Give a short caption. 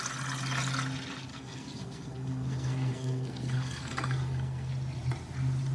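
Water poured from a plastic bottle into a small plastic washer-fluid reservoir, splashing and trickling as the tank fills.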